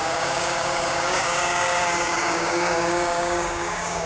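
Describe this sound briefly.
DJI Mavic Pro quadcopter with low-noise propellers flying, its propellers making a faint buzzing whine whose pitch wavers up and down as the motors adjust.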